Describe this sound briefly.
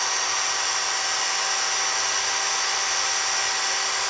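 Electric drill spinning the armature of a Hyundai Xcent electric power-steering motor, with a flat file held against the copper commutator to dress out its pits.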